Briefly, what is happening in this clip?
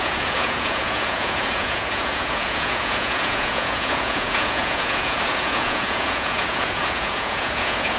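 Steady rain falling on a corrugated tin roof, with water running off its edge.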